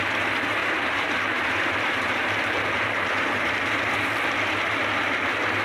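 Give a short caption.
Walnut-hulling machine running: a drum load of walnuts churning and rattling against its grater-sheet walls and blades under a water spray, a steady dense wash of noise over a low, even hum from the electric motor and gear reducer.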